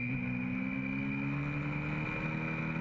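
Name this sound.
motorcycle engine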